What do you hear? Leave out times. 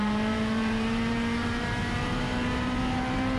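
Mitsubishi Lancer Evolution IX race car's turbocharged four-cylinder engine, heard from inside the cockpit at racing speed. The engine note climbs under acceleration and drops under braking and downshifts, with the pitch jumping at gear changes.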